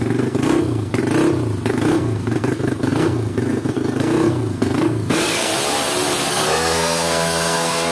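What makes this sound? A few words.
scooter engine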